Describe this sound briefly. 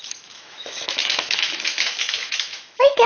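West Highland terrier puppy's claws clicking and tapping on a wooden floor as it moves about with its toy.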